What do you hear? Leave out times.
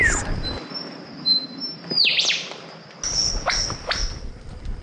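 Superb lyrebird singing a run of mimicked calls of other birds: a quick series of falling whistles.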